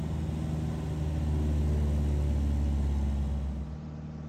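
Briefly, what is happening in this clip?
Van's RV-15 prototype, a single-engine propeller airplane, flying past.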